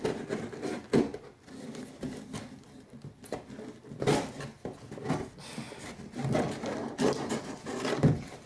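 Knife cutting and scraping through the packing tape of a cardboard box in irregular strokes, with a few sharper scrapes or knocks.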